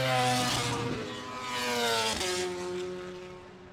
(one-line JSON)
{"title": "Unnamed Road, Derby, UK - British Motorcycle Grand Prix 2004 ... qualifying ...", "date": "2004-07-24 13:50:00", "description": "British Motorcycle Grand Prix 2004 ... qualifying part one ... one point mic to minidisk ...", "latitude": "52.83", "longitude": "-1.37", "altitude": "74", "timezone": "Europe/London"}